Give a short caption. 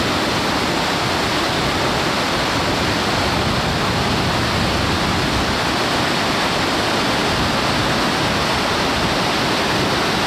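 River whitewater rapids rushing over and around boulders: a steady, unbroken wash of water noise.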